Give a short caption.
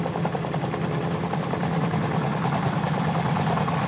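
Autogyro's engine and propeller running in flight, growing louder as it approaches, with a rapid even beat.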